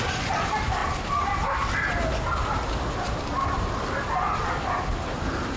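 Samoyed puppies whining and yipping faintly in short, wavering high squeaks that come on and off, over a low rumble.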